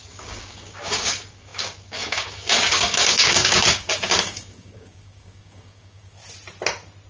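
Rustling and crackling of packaging being handled, in a few short bursts and a dense stretch about two and a half to four seconds in, then mostly quiet apart from one brief rustle near the end.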